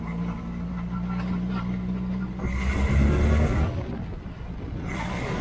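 Formula Ford's four-cylinder engine running as the car gathers speed, with wind rushing over the onboard microphone that comes in strongly about two and a half seconds in, eases for a moment and returns near the end.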